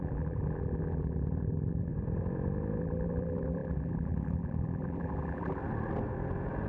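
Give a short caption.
BMW F850 GS parallel-twin engine running under way with wind noise, its pitch rising and falling with the revs.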